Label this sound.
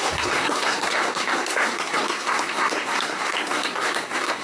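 applause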